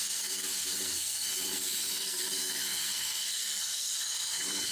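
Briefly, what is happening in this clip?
A turning tool cutting into a large plane-wood bowl blank spinning on a wood lathe.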